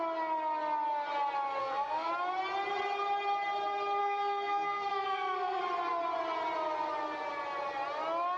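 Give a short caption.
Outdoor air-raid siren wailing: its pitch holds.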